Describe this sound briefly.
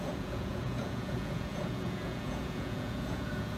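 Amada Pega 345 CNC turret punch press running under power: a steady machine hum and hiss.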